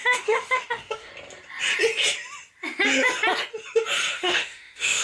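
Hearty laughter: a quick run of ha-ha-ha pulses at first, then several more bursts of laughing with short pauses between.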